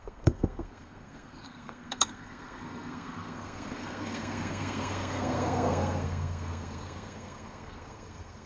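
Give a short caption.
Metal spoon clinking and scraping against a glass measuring cup as liquid plastisol is stirred with white colorant mixed in, in irregular sharp clinks.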